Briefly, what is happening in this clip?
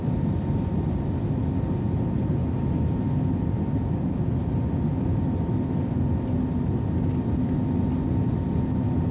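Cabin noise inside an Airbus A321neo on approach with flaps extended: a steady drone of its CFM LEAP-1A engines and the airflow.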